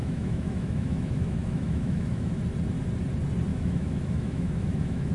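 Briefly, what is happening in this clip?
Steady low rumbling noise with no distinct events and no change in level.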